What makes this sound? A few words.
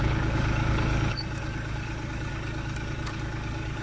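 vehicle engine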